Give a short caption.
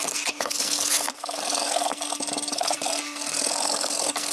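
Scratchy rubbing of a small abrasive worked by hand over a patinated silicon bronze skull casting, scrubbing back the dark patina on the raised areas to bring out highlights. The rubbing runs steadily, with several sharp clicks as the casting and tool knock against the bench.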